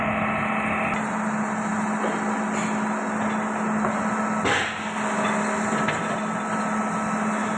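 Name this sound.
excavator engine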